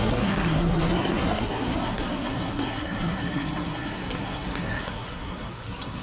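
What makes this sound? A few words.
passing truck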